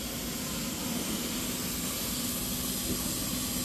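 CNC plasma cutter's torch cutting through steel sheet: a steady hiss with a faint steady low hum under it.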